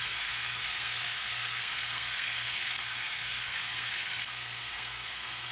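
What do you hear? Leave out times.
Raw ground turkey sizzling steadily in hot oil in a frying pan, just put in, the sizzle easing slowly.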